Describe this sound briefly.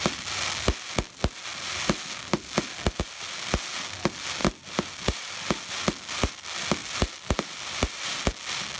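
Fireworks display.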